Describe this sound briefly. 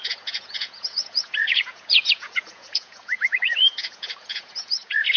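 Female white-rumped shama (murai batu) calling: phrases of quick chirps and whistled glides.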